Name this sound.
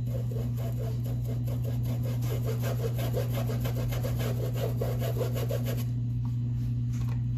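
paintbrush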